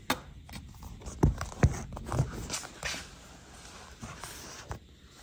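Handling noise: a few light taps and rubs, with two sharper knocks about a second and a half and one and a half seconds in, then quieter.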